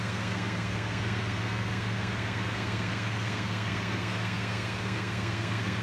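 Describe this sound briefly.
Automatic car wash tunnel machinery running: a steady, even hum of motors under a broad hiss.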